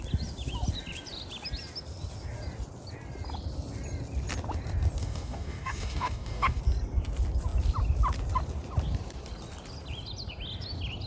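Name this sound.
turkey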